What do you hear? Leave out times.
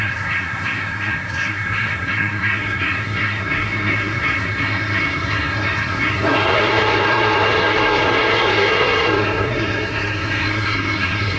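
Amtrak passenger train's horn sounding the grade-crossing signal as it approaches: long, long, short, long, the last blast falling in pitch as the locomotive passes. Diesel engine rumble builds underneath.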